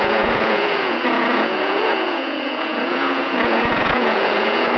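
FPV quadcopter's brushless motors whining, their pitch rising and falling as the throttle changes, heard through the onboard camera's microphone. Low buffeting hits the microphone in clusters near the start and from about three and a half seconds in.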